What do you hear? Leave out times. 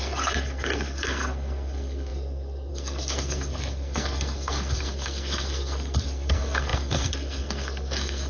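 Butcher paper crinkling and rustling under a gloved hand as raw chicken thighs are rubbed with salt and pepper and turned over, with scattered light taps and rustles over a steady low hum.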